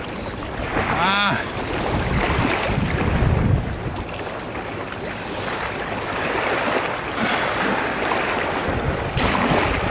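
Steady rushing noise of waves washing on a shingle shore and wind on the microphone. About one and a half seconds in comes a brief wavering vocal sound.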